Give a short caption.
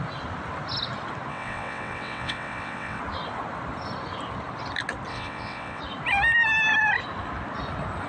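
A cat meowing.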